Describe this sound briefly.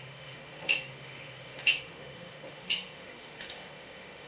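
A child's closed-mouth 'mmm' of enjoyment ending just as it starts.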